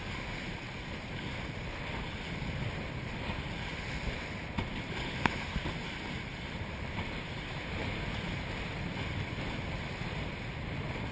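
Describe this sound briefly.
Hobie Cat catamaran hull rushing through choppy water with spray, heard as a steady hiss with wind on the microphone, broken by a few sharp knocks.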